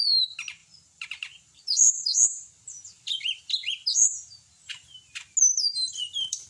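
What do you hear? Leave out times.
A caged tledekan gunung singing continuously: rapid, varied high-pitched phrases of trills, chips and whistled glides, broken by short pauses.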